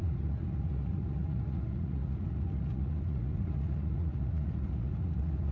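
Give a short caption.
Boeing 777-200's twin jet engines at takeoff thrust, heard from inside the cabin: a loud, steady low noise with a faint whine, through the takeoff roll and into liftoff.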